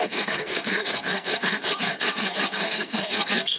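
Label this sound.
rasp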